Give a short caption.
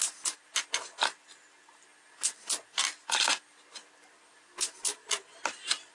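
Flush cutters snipping the leads of RGB LEDs.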